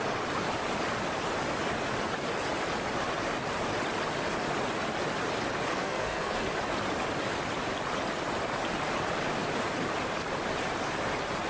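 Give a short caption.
Heavy rain and wet-road noise from a moving scooter: a steady rushing hiss.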